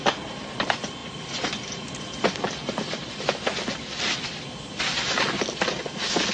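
Steady low hum inside an airliner, with scattered knocks, footsteps and clothing rustles from people moving through the cabin. A longer stretch of hissing rustle comes in the second half.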